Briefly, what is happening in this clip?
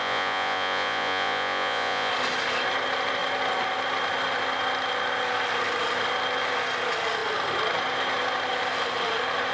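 Wood lathe running with a steady hum while a hand-held chisel scrapes and cuts the spinning wooden sofa leg with a rough rasping sound. The hum dips briefly in pitch a few times.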